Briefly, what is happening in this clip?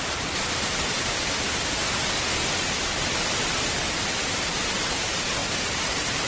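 Loud, steady white noise: an even hiss with no changes, strongest in the highs.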